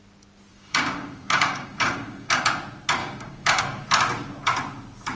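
Handheld spray gun fired in short hissing bursts, about two a second, starting about a second in.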